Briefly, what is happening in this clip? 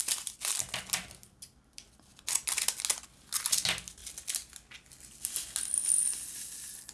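Diamond-painting resin drills rattling and clicking as they are tipped from a plastic bag across a ridged plastic tray and into small round containers, with the bag crinkling. The sound comes as an irregular run of sharp clicks and short rattles.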